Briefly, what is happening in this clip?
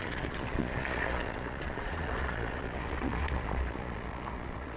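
Wind buffeting the microphone over lapping water, with scattered small clicks and splashes as a small hooked pike thrashes at the surface and is clamped with a lip gripper.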